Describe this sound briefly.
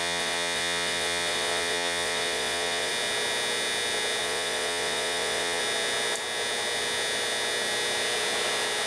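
Giddings & Lewis 2.5-inch horizontal boring mill running under its electric motor, a steady hum and whine as the boring bar turns for a trial pass.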